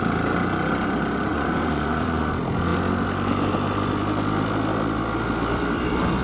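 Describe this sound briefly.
Racing kart engine heard on board during a lap, running hard with its pitch climbing and falling as the kart speeds up and slows for corners.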